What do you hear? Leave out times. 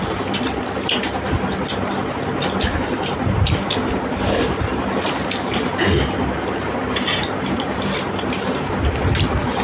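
Eating sounds of large steamed momos being torn open by hand and chewed.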